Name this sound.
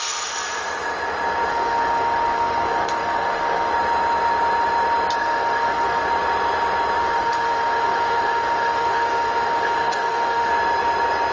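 diesel locomotive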